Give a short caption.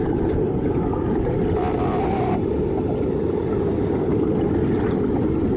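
Muffled underwater ambience in a swimming pool, heard from beneath the surface: a steady, low rushing of water with no distinct events.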